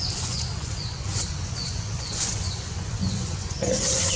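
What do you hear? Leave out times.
Wild birds calling: a high, rapid trill.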